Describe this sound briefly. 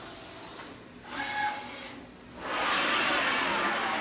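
Anderson Maxxis 3116 NC 5-axis CNC router running as its router head traverses the gantry.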